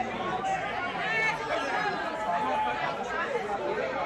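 Crowd chatter: many people talking at once, a steady babble of overlapping voices in a busy hall.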